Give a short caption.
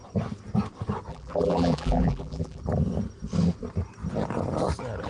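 A yellow Labrador retriever vocalizing in short, irregular bursts.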